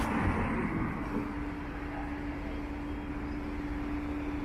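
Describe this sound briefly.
City street traffic noise: a steady wash of passing vehicles.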